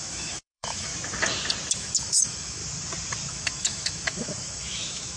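A run of small, sharp clicks and ticks over a steady high hiss, the sound cutting out for a moment just before they begin.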